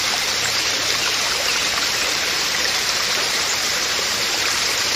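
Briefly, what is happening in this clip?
Steady, even rushing of running water, with no distinct duck calls or splashes standing out.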